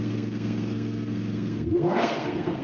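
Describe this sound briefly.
Lamborghini Huracán's V10 running through a catless Fi Exhaust valvetronic system, idling steadily.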